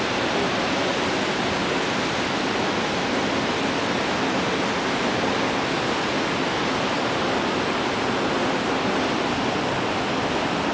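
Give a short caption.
The steady, loud rush of Victoria Falls' falling water, an even hiss-and-roar with no let-up.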